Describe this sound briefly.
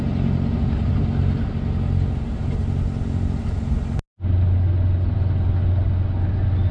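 Sailboat's engine running steadily under way, a constant low drone.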